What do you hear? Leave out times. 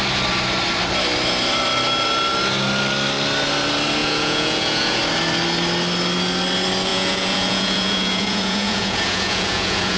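An MGA's four-cylinder engine at full racing effort, heard from inside the open cockpit. The revs climb and fall repeatedly.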